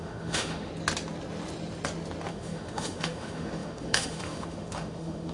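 Metal kitchen tongs clicking and clinking against a saucepan and a wire cooling rack while wings are lifted in and out of buffalo sauce: about a dozen sharp, irregular clicks, the loudest about four seconds in, over a steady low hum.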